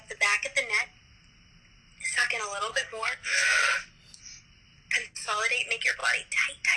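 A woman speaking over a video call, with a short, loud breathy hiss about three seconds in.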